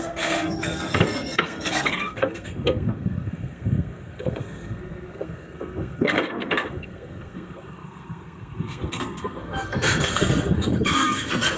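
Crawler excavator travelling on its steel tracks: track links clanking and squealing over the engine's running. The sound eases off around the middle and comes back loud near the end.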